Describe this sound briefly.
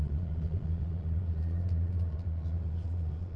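Steady low rumble of engine and tyre noise, heard from inside a moving bus.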